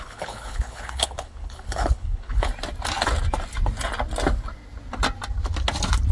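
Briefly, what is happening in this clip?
Spoons and cutlery clinking and scraping against a metal pot, a metal serving tray and foil as rice and baked fish are served: many short, irregular taps and scrapes over a low rumble.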